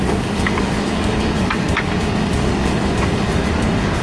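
A metal spoon knocking against a bowl and non-stick pan as cooked rice is spooned into a pan of sautéed spinach: three sharp clicks in the first two seconds over a steady low hum.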